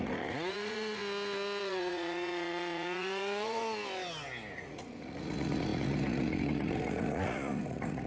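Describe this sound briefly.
Gas chainsaw bucking logs: four full-throttle cuts.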